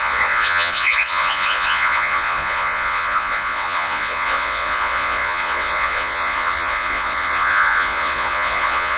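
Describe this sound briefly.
Birds chirping and trilling over a steady rushing of water, like a stream.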